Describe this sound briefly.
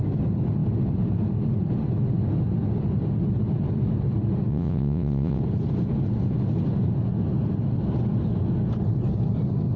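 Steady low rumble inside a jet airliner's cabin during the climb after takeoff, engine and airflow noise at an even level.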